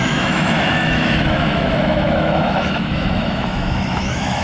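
Electric motors of two RC cars, a brushless 1/10 monster truck and a 1/14 buggy, whining as they race on asphalt. The pitch rises and falls as they speed up and slow down, over tyre and drivetrain noise.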